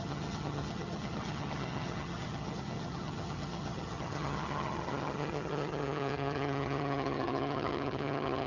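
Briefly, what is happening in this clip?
Small helicopter running, a steady beating drone of rotor and engine.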